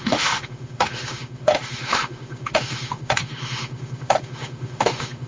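A metal fork stirring and tossing cut oarfish pieces in a wet vinegar marinade in a basin. It clicks against the basin about twice a second, with wet scraping in between, over a low steady hum.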